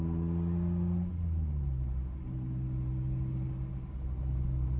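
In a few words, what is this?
car exhaust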